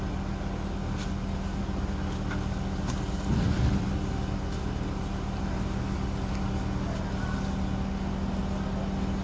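Crane engine running steadily at an even pitch while the crane holds a cut tree-trunk section on its cable. A brief, louder low bump comes about three and a half seconds in.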